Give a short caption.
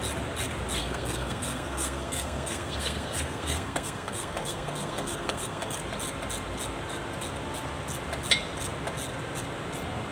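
Hand tools and bolts being worked on a Kubota tractor's rear axle housing: faint ticking and handling noise over a steady background.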